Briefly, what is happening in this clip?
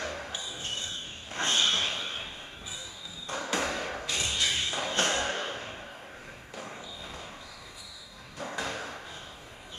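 Racketball rally.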